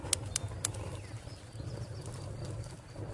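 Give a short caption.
Wood fire crackling, with many sharp irregular pops and snaps over a low steady rumble.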